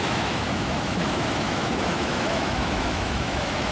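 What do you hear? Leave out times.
Sea surf washing onto a sandy beach, small waves breaking and running up the sand, with some wind on the microphone.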